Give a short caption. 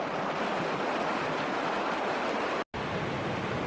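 A fast, shallow mountain river rushing over rocks in a steady roar.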